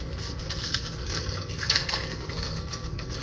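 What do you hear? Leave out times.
Soft rustles and light flicks of 2023 Topps baseball cards being slid and shuffled one by one in the hands, a few of them a little louder, over a steady low hum.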